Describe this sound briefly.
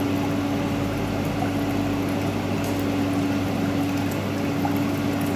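Reef aquarium equipment running: a steady hum from a water pump under a constant wash of moving water.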